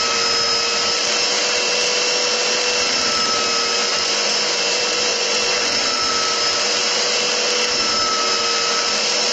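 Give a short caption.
Belt sander running steadily with a constant motor whine while a small wooden block is pressed against the belt.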